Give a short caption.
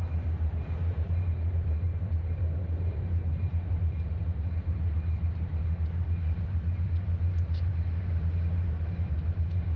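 Norfolk Southern freight train with diesel locomotives approaching, a steady low rumble throughout.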